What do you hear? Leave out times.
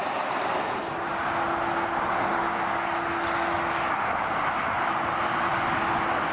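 Motorway traffic: steady tyre and engine noise of lorries and cars passing.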